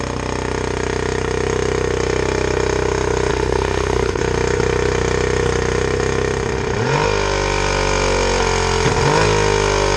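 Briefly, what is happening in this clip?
Two-stroke outboard motor with its cowling off, running steadily on a fuel mix dosed with Sea Foam to clean its carburetors.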